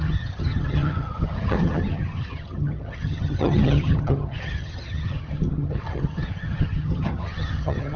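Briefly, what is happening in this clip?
Gusty wind buffeting the microphone, rising and falling unevenly, on an open boat at sea, with muffled voices underneath.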